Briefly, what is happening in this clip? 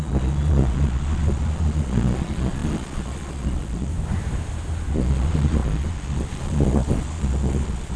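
Wind noise on a handheld camera's microphone, a steady low buffeting.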